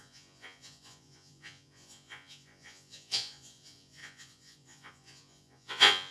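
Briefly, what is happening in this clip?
Plastic spoon stirring a moist mix of grated cucumber peel and rice flour in a small ceramic bowl: irregular soft clicks and taps against the bowl.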